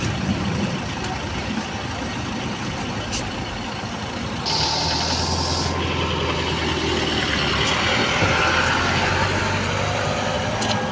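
Street traffic: minibus diesel engines idling, with a sudden hiss of compressed air about four and a half seconds in, like an air brake releasing. This is followed by a swelling whine with a wavering pitch as a BKM 321 trolleybus's electric drive approaches.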